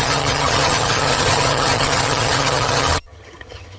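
A 2004 Honda Civic's four-cylinder engine idling steadily in the open engine bay. The sound cuts off abruptly a little over three seconds in, leaving faint room tone.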